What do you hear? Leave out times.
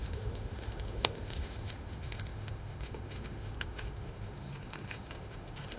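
Scattered light clicks and taps of hands handling a diecast model car and its styrofoam packaging, with birds chirping faintly in the background.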